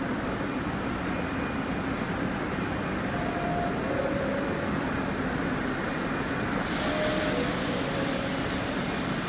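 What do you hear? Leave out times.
New York City IRT subway train pulling out of the station.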